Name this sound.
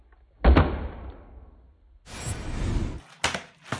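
water bottle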